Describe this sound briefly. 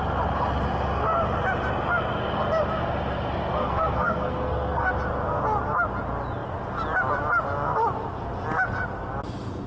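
A flock of Canada geese honking, with many short calls overlapping and repeating throughout.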